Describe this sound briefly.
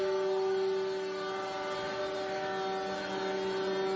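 Steady electrical hum and whine of several held tones from an induction melting furnace's power supply cabinets.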